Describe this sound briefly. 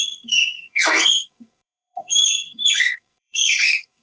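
Felt-tip marker squeaking against the glass of a lightboard as letters are written: a run of short, high squeaks with brief gaps between them.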